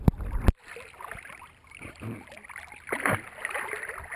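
Lake water sloshing and splashing against an action camera held at the surface as a person moves into the water, with louder splashes about three seconds in. It opens with a loud low rumble that cuts off abruptly under a second in.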